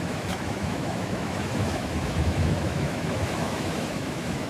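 Steady wash of sea waves with wind on the microphone, swelling a little about halfway through.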